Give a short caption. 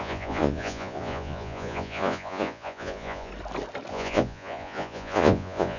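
A kayak moving through water: irregular paddle splashes and water slapping against the hull, with wind rumbling on the microphone.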